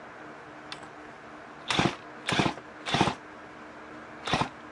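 Four short metallic rasps as a clutch tool turns the Poulan chainsaw's clutch and crankshaft, which spins freely because the spark plug is out and there is no compression to hold it. A faint steady hum runs underneath.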